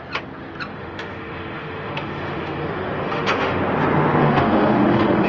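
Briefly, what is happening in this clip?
Irregular metal clinks and ticks of hand tools and parts being worked on a riding lawn mower's engine.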